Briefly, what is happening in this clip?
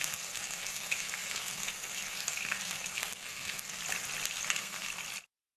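Rohu fish steaks shallow-frying in vegetable oil in a pan: a steady sizzle with fine crackles.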